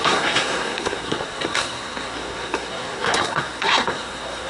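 A few scattered light clicks and knocks, the sharpest about two seconds in and a short cluster near the end, from hands handling things on a desk.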